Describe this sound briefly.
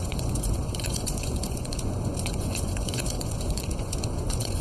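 Wood fire crackling: a steady stream of small pops and snaps over a low, even rush of flames.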